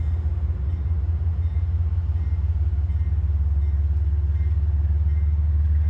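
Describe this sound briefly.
Train running past, a loud, steady low rumble.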